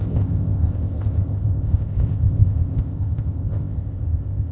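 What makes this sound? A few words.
car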